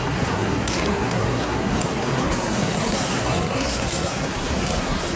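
Wind rumbling on the microphone, with a few faint clicks and a thin high hiss in the middle.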